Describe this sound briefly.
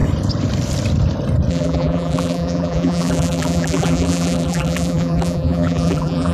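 Steady low rumble and faint hum on a small fishing boat at sea, with scattered short knocks and rustles as a fishing net is hauled aboard by hand.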